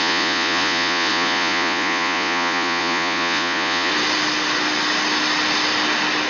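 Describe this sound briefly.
JBC hot-air rework station blowing at 50% airflow onto a phone's charging connector to melt its solder for removal: a continuous, even hiss of air with a faint steady hum.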